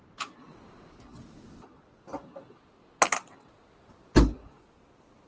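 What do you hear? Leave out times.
A handful of short, sharp clicks and knocks, spread out rather than rhythmic.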